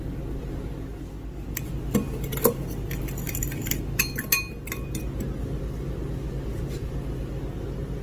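Kitchenware clinking: a cluster of light taps and clinks with short ringing, about one and a half to four and a half seconds in, over a steady low hum.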